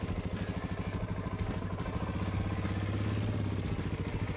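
Suzuki DR-Z400's single-cylinder four-stroke engine running steadily at low revs with a rapid, even thump.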